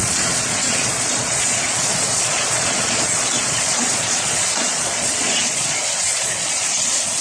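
Steady hiss of heavy rain mixed with onions, garlic and mushrooms sizzling in a frying pan, with a few faint ticks from the spatula.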